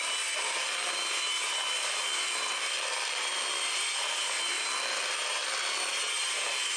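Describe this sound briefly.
Electric hand mixer running steadily, its beaters whirring through cake batter in a plastic bowl.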